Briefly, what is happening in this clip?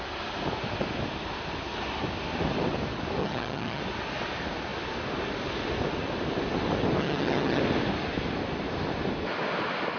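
Jet engine noise from a British Airways Airbus A380 after touchdown.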